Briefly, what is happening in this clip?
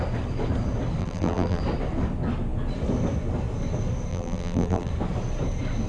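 Ride noise inside a passenger car of the Resort Shirakami train, an HB-E300 series hybrid railcar set, running along the line. It is a steady low rumble with frequent irregular clicks and knocks from the wheels on the track.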